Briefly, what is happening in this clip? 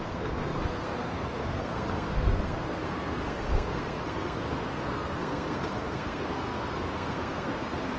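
Rushing water of a mountain stream, a steady, even hiss with no change in level.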